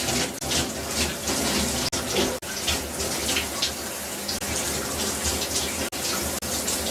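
Shower running: a steady spray of water splashing into the tub.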